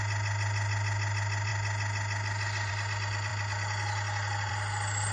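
Garden-scale model train moving slowly along the track: a steady motor hum with a faint whine over it. A brief high squeak comes near the end.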